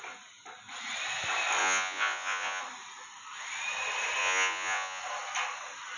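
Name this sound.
power drill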